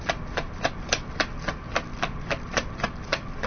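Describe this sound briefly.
A tarot deck being shuffled by hand.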